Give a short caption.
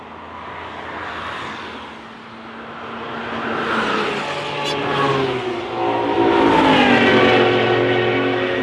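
A string of cars passing at speed one after another.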